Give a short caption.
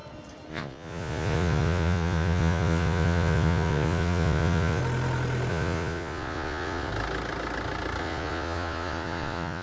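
Swaraj 843 XM tractor's three-cylinder diesel engine running steadily at idle.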